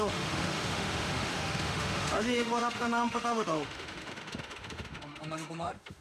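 John Deere 5310 tractor's three-cylinder diesel engine running steadily, then dying away about four seconds in.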